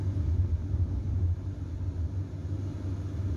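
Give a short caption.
Steady low rumble of road and engine noise inside a moving Chevrolet car's cabin at highway speed.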